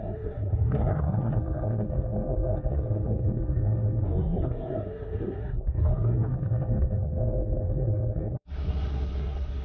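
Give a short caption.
Muffled underwater rumble and bubbling of scuba gear.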